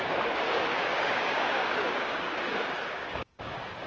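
Surf washing over shoreline rocks: a steady rushing hiss of breaking waves, broken by a sudden brief gap about three and a half seconds in.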